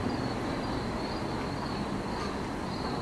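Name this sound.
insect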